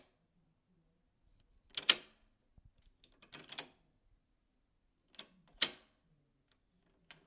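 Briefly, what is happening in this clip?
A key turning in a door's lock, the bolt clicking over in a sharp metal click.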